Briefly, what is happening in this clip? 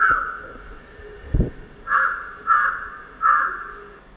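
Recorded jungle crow (large-billed crow) cawing: about eight harsh caws in groups of three, two and three, varying from one caw to the next.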